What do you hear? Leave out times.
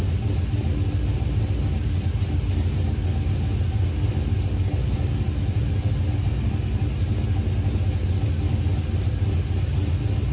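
Turbocharged LS V8, a destroked 6.0 with 4.8 internals and a 76 mm turbo, idling steadily with a deep, even rumble and no revving.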